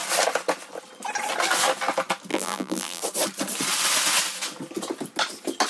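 Clear plastic wrapping and the Schluter DITRA-HEAT peel-and-stick uncoupling membrane crinkling and rustling as the roll is unrolled and smoothed down, with many irregular sharp crackles.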